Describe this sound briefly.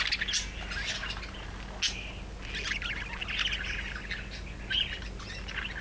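Budgerigars warbling in a continuous busy chatter of chirps.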